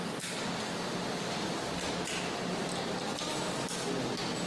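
Room noise with a steady low hum and several light, sharp clicks and knocks scattered through it as paper sheets are handled and passed across a table.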